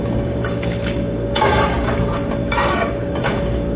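A few short clinks and knocks of kitchen utensils against a steel pot and dishes, the loudest about one and a half seconds in, over a steady faint hum.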